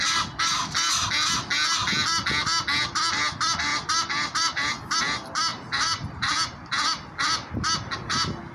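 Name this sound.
goose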